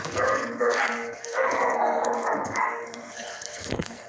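Dogs barking in a shelter kennel block, with a sharp click just before the end.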